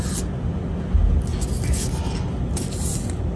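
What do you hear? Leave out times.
Fingers handling a plastic film card in a cardboard sleeve: faint rubbing and light scratching of card and paper.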